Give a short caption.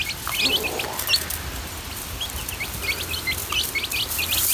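A brood of young chicks peeping: many short, high chirps, quick and overlapping, fairly faint.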